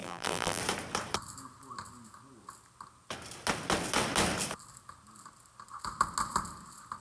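Boxing gloves punching a hanging heavy bag in three quick flurries of thuds and slaps, with short pauses between them.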